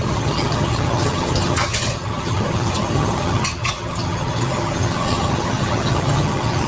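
Light metallic clinks of long steel feeding tweezers against a metal tray and bin, a few scattered clicks over a steady low hum and hiss.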